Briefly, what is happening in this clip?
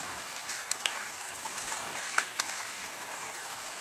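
Small sea waves lapping and trickling over a pebble shore: a soft, steady wash of water with many small clicks scattered through it.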